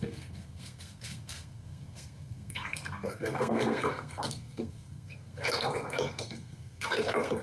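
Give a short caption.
Watercolour brush being swished in a jar of rinse water: a fast run of small clicks.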